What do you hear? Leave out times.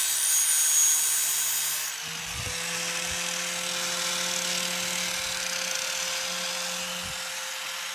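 Electric grinder sharpening lawn tractor mower blades: a steady whine with the hiss of metal grinding.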